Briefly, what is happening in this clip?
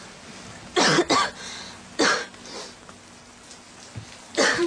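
A woman coughing in short bursts.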